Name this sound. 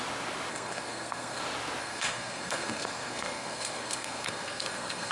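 dog claws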